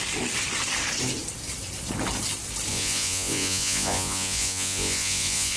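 Steady hiss of water being sprayed over pigs in their pen, with a few faint low grunts from the pigs.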